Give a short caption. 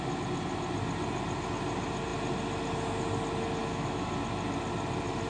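Volvo EC210 long-reach excavator's diesel engine running steadily as a trailer is backed under its raised tracks for loading.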